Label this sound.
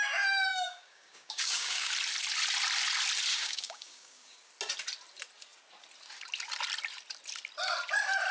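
rooster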